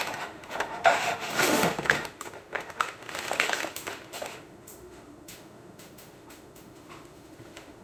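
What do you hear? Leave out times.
Rigid clear plastic blister packaging of a Tech Deck fingerboard set being gripped and pried at to get a deck out.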